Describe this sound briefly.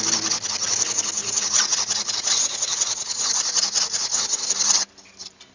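Steel electric planer blade being rubbed back and forth on a wet sharpening stone by hand.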